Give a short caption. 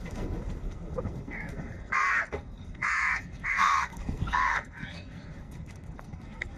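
A flock of house crows cawing.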